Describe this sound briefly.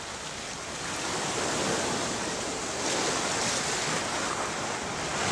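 Sea waves washing in over a shingle groyne and pebble shore.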